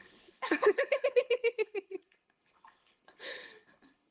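A young woman giggling: a short high cry at the start, then a quick run of rapid giggles for about a second and a half, and a brief vocal sound near the end.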